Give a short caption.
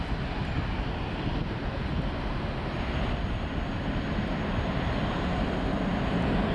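Boeing 737-800's twin CFM56-7B turbofan engines at takeoff thrust: steady, loud jet noise heavy in the low end as the airliner accelerates down the runway away from the listener.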